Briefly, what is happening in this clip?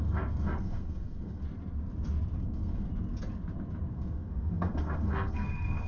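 Amsterdam city tram pulling away from a stop.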